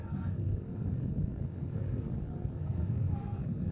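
A low, fluctuating rumble of noise with faint voices calling in the distance.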